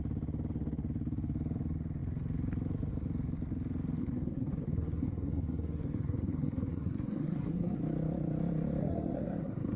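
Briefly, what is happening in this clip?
A motor vehicle's engine running under way, its pitch rising and falling with the throttle several times.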